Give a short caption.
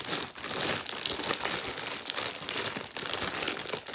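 Clear plastic bag crinkling and rustling steadily as it is handled and pulled off a small replica mask by hand.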